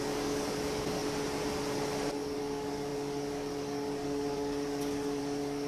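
Steady hiss of air and powder from a powder-coating spray gun over a steady hum from the booth's equipment; the hiss drops off abruptly about two seconds in while the hum goes on.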